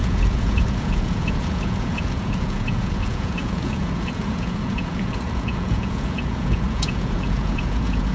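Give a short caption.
Car heard from inside the cabin.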